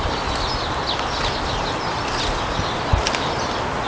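Garden rake scraping through loose, freshly turned soil, faint, with small birds chirping faintly in the background and a single knock about three seconds in.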